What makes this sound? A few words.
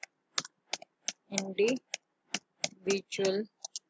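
computer keyboard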